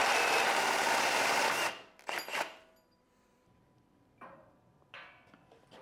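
Corded electric drill driving a hole-saw tube notcher, cutting a fish-mouth notch into a steel frame tube for about two seconds before it stops. A couple of short bursts follow, then a few faint knocks as the notched tube is handled.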